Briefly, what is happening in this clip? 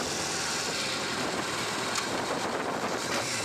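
Suzuki GSX-R600 K5's inline-four engine running while the motorcycle is ridden, under heavy wind rush on the microphone.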